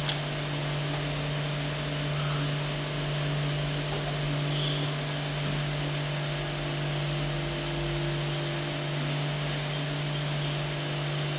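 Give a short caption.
Steady low mechanical hum.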